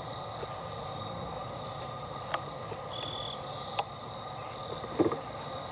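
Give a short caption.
Insects droning in chorus.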